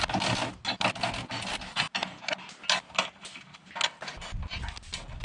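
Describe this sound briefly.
Ratchet wrench clicking in quick, uneven runs with metal scraping as a Honda Pilot's subframe bolt is worked loose.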